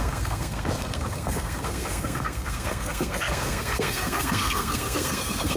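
A dog panting, with light rustling of movement through grass.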